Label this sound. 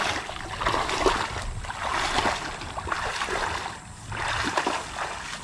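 water splashing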